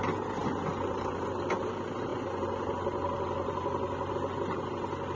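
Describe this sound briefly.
Mahindra 475 DI tractor's diesel engine running steadily as the tractor drives with its tipping trailer.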